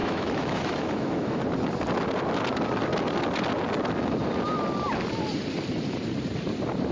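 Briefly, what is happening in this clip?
Snow tubes sliding fast down a snow slope: a loud, steady rush of the tubes running over the snow, mixed with wind on the microphone.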